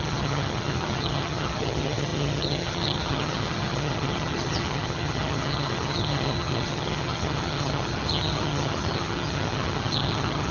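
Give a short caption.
Outdoor ambience: a continuous high-pitched insect trill.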